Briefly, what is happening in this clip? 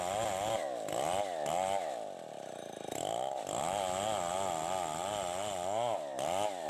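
STIHL two-stroke chainsaw ripping lengthwise through a coconut palm trunk, its engine pitch wavering up and down under load as the bar works along the cut.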